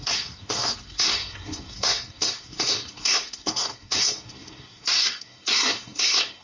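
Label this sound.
spatula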